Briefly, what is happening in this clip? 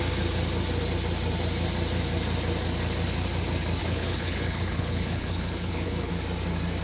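Audi R8's 5.2-litre V10 idling steadily with a deep, even hum.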